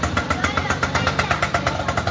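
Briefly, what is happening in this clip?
A small engine running steadily with a rapid, even pulse.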